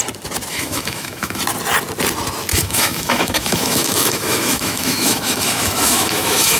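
Cardboard box being scratched, tugged and rustled by a capuchin monkey's hands, with scattered small scrapes and taps. One loud knock near the end.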